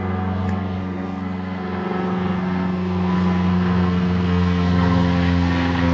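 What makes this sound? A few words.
drone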